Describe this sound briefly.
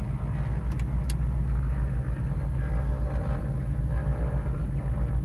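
Diamond DA62's twin turbo-diesel engines and propellers running at low taxi power, heard from inside the cockpit as a steady low drone.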